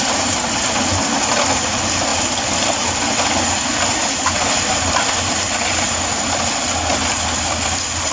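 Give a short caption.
Portable drum concrete mixer running steadily, its drum turning, while wet concrete slides out of the drum and down a metal chute.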